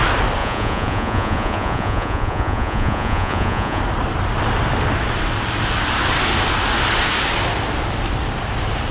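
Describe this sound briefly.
Car driving on rain-wet roads: a steady deep road rumble under a constant hiss of tyres on wet tarmac.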